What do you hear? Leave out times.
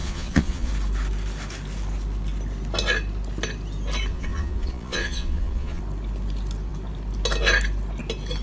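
Someone eating pizza.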